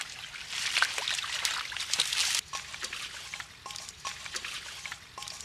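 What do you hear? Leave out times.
Shallow muddy water splashing and sloshing as hands work through it.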